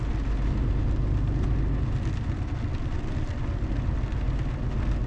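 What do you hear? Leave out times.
Car driving steadily on the road, with a continuous low rumble of engine and tyre noise.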